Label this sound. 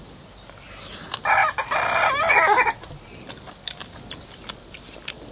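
rooster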